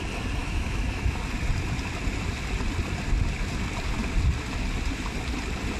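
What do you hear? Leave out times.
Steady rush of running water, like a stream spilling over steps.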